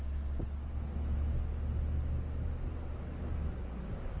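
Steady low rumble of road and engine noise from a car driving along, with a brief tick about half a second in.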